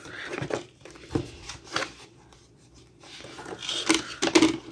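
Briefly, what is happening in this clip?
Paper and plastic wrapping on a toy box being torn and crinkled by hand, in irregular short rips and rustles.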